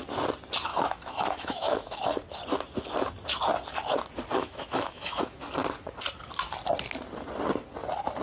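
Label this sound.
ice chewing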